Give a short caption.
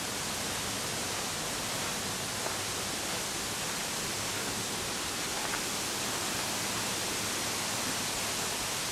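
A waterfall's steady rush: an even, unbroken hiss with no rhythm or tones.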